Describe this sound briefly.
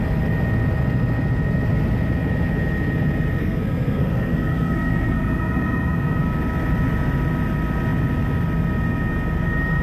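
Tour helicopter's turbine engine and rotor running steadily, heard from inside the cabin.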